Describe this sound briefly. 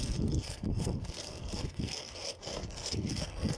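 Wind buffeting the microphone in uneven gusts, over faint scraping of sand being scooped into a sack.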